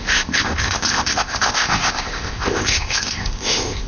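Kitchen knife cutting through a block of fresh paneer on a stainless steel plate, the blade clicking and scraping against the steel in short, irregular strokes.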